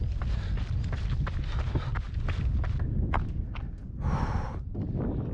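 A runner's footsteps on a gravel track, about two to three a second, under a steady wind rumble on the microphone, with a short breathy exhale about four seconds in.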